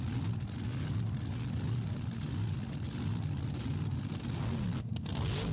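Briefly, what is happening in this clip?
Supercharged V8 of a Top Fuel hydro drag boat running with an uneven, rumbling beat.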